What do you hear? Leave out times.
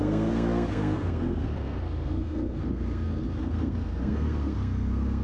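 ATV engine revving up and down again and again as the quad is ridden, over a steady low rumble.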